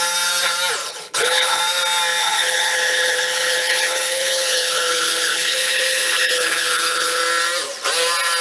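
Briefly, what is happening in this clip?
Corded jigsaw cutting plywood along a curved line, its motor running with a steady whine.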